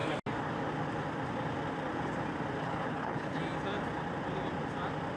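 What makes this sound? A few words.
vehicle engine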